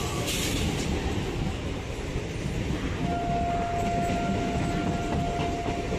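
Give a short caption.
Eastern Railway EMU local train rolling past close by, with a steady rumble and the wheels clattering over the rails.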